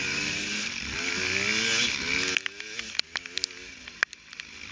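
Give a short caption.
Husaberg 300 two-stroke enduro motorcycle under way on a dirt track: the engine revs up, a run of sharp knocks follows.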